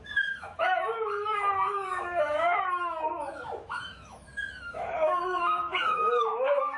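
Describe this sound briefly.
Siberian husky howling in several long, wavering, drawn-out notes, set off by recorded puppies crying on a TV.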